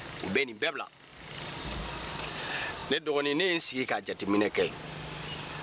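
Crickets chirring: a high, continuous trill with a fast, even pulse, running steadily under a man's voice.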